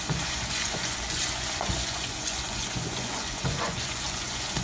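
Chopped onions, garlic and ginger sizzling gently in oil in a wok as a wooden spoon stirs them, with a few light scrapes and taps of the spoon against the pan.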